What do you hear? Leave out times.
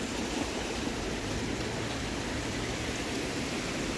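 Rainwater runoff rushing over and into a street storm drain grate partly clogged with litter, with heavy rain falling; a steady, even wash of water noise.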